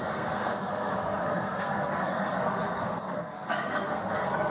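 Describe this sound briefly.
Heavy dump trucks driving, their diesel engines running with a steady drone.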